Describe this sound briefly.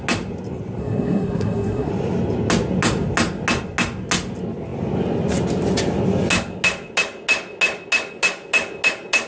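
A hand hammer forging hot 80CrV2 knife steel on a 66 lb cast steel anvil, drawing out the blade's tip.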